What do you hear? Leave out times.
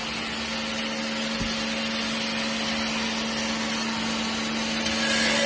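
Steady machine hum, plausibly the vertical hydraulic baler's electric pump motor running, over a rustling, rubbing noise of waste rags being handled.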